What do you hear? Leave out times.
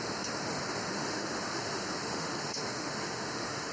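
Steady storm noise of cyclone wind and rain tossing palm and banana trees.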